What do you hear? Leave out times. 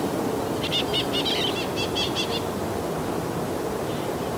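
Steady, distant hum of the Antonov An-124's four D-18T turbofan engines as the freighter moves along the runway.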